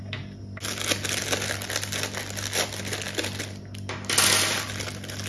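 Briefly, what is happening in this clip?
Thin plastic zip-lock bags crinkling and rustling in irregular bursts as they are opened and handled, over a faint steady hum.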